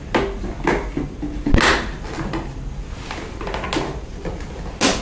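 Hard PVC pipe fittings of a drip-irrigation venturi assembly being handled and pushed together, giving a few sharp plastic clicks and knocks. The loudest comes about one and a half seconds in and another near the end.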